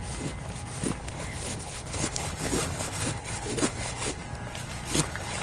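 Knife blade shaving curls down a wooden stick to make a feather stick, a short scraping stroke about every half second, one louder stroke near the end.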